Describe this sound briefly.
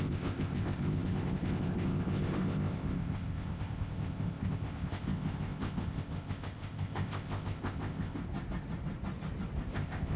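Steam locomotive at work, a steady loud mix of exhaust, steam hiss and rolling wheels.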